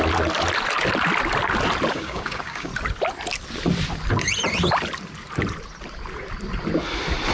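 Small splashes and lapping of water around a wooden fishing boat, with scattered knocks and rustles as a hook longline is handled and hauled in by hand over the gunwale.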